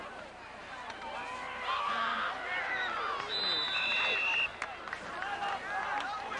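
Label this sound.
crowd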